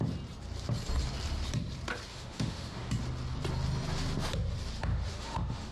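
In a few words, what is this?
butcher's knife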